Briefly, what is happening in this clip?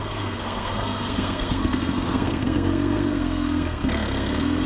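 Husqvarna TE 250i fuel-injected two-stroke dirt bike engine revving up and down under constantly changing throttle.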